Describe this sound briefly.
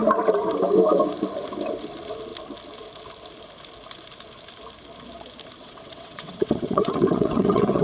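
Scuba diver's exhaled breath bubbling out of an open-circuit regulator, heard underwater.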